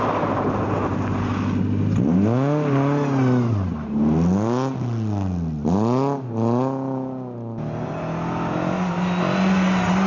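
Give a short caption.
Rally cars driven flat out on a loose-surface sprint stage, one after another.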